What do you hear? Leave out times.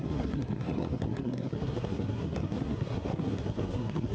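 BMW R1200RT motorcycle under way at about 40 mph.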